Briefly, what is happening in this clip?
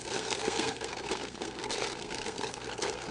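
Plastic bags and packaging crinkling and rustling as they are handled and unpacked, with scattered small clicks and knocks.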